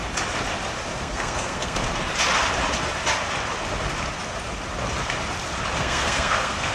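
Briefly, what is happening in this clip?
Steel roof trusses and corrugated sheet metal crashing and grinding as a CAT excavator's demolition grapple tears a warehouse down, over the excavator's engine running.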